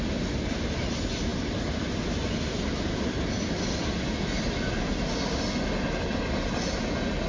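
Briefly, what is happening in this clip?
Freight train cars (tank cars and hoppers) rolling steadily past: a continuous loud rumble and clatter of steel wheels on the rails that holds an even level throughout.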